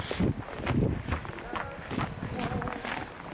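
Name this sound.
footsteps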